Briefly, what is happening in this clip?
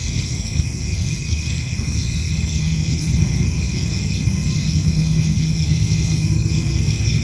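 Night insect chorus.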